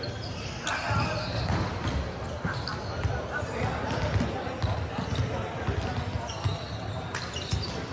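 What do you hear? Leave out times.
Volleyballs being struck and bouncing on a hardwood gym floor, many scattered thuds ringing in a large hall, mixed with indistinct voices of players.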